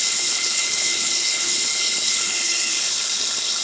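Small hobby servo, modified for continuous rotation, its motor and plastic gear train running with a steady high whine that stops about three seconds in, leaving a fainter gear sound.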